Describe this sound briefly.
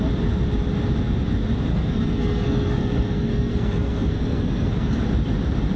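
Cabin noise inside an Airbus A319 airliner during its approach: a dense, steady rush of airflow and engine noise.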